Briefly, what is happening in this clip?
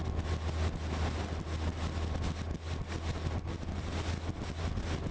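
Military jeep driving at a steady speed, heard from on the vehicle: a constant low engine drone with a faint high whine, mixed with wind noise and frequent small rattles.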